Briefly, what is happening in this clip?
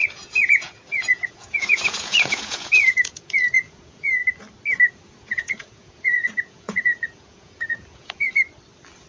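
Peafowl chick peeping.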